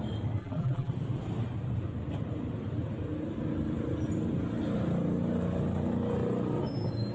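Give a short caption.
Street traffic.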